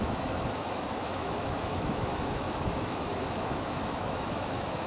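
Drilling rig floor machinery running: a loud, steady mechanical noise with no distinct knocks or changes, heard while pipe is being pulled out of the hole.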